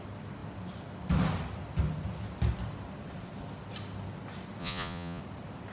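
A stainless-steel kitchen cabinet door shut with a loud bang about a second in, followed by two softer knocks and, later, two quick clicks, over a low steady hum.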